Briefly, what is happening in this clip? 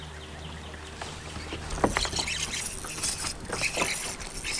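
Kayak on moving river water: water sloshing and splashing close to the hull.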